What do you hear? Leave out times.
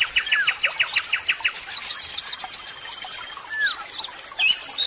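Several songbirds calling and singing over one another.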